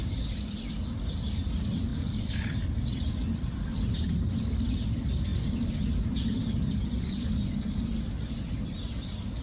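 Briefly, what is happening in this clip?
Many small songbirds chirping and twittering continuously over a steady low rumble of outdoor ambience.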